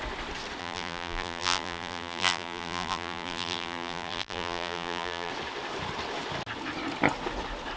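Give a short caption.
Green husks being torn off ears of baby corn, giving a few sharp crackling snaps, while a pig grunts and eats close by.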